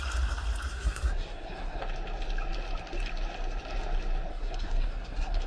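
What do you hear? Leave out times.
Underwater ambience picked up by a camera in the sea: a steady low rumble with a constant crackle of small clicks.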